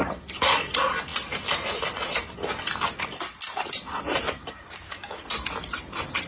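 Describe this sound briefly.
Close-up eating sounds: a person chewing and slurping rice noodles in spicy broth.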